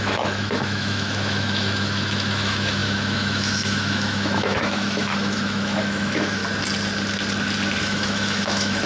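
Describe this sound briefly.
Skinless bone-in chicken thighs sizzling steadily as they are laid into a hot pan with a little spray oil to brown.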